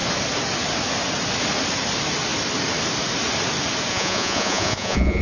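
Steady rushing of fast-flowing floodwater, an even hiss with no break. About five seconds in it cuts abruptly to a louder helicopter heard from inside the cabin: a heavy low rumble with steady whining tones.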